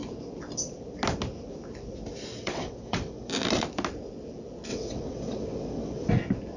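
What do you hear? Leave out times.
Close-miked eating sounds: scattered chewing, mouth clicks and smacks of someone eating a toasted ham-and-cheese sandwich, with light taps of a fork against the plate.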